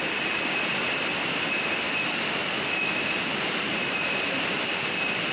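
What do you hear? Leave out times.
Waterfall and stream water rushing with a steady roar.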